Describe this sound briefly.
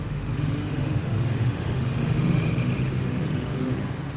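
Street traffic.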